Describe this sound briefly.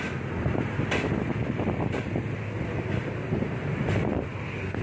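Motorcycle engine running and road and wind noise while riding slowly in traffic.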